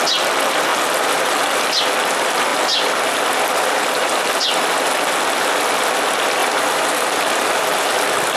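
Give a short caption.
Pot of jambalaya simmering on a camp stove, a steady watery hiss with a few short high chirps.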